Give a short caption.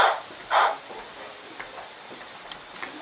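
An H0 model train running along the layout with a camera car on board: a steady whirr of motor and wheels with fast, even rail clicks.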